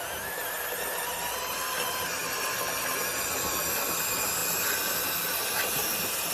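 3D-printed RC model KV-1 tank driving: its small electric drive motors and gearbox give a steady high whine over a hissing rattle, with a few light clicks. The sound stops abruptly just before the end.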